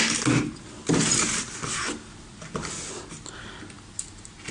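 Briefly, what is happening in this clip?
A craft knife slitting packing tape along the seam of a cardboard box: stretches of scratchy cutting and tearing, broken by many sharp clicks and taps.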